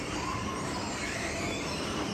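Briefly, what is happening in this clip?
Steady din of tube bumper cars driving round a bumper car floor.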